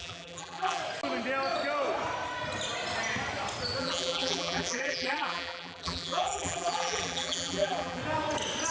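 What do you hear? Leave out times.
Basketball bouncing on a hardwood gym floor as players dribble, with spectators' voices talking and calling out throughout, echoing in a large gym.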